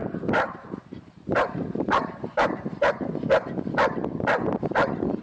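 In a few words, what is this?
dog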